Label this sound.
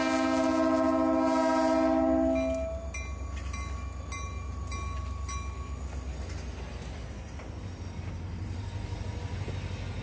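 train horn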